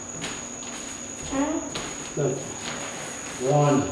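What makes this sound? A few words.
footsteps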